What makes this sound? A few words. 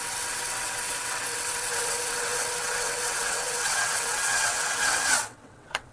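power tool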